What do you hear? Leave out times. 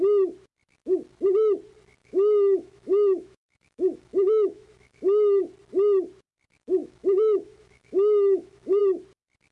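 An owl hooting in quick runs of about five or six notes.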